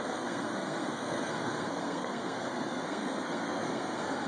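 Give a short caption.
Steady rush of river water pouring over a dam's spillway.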